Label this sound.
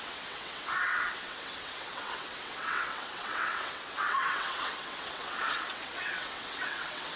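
animal call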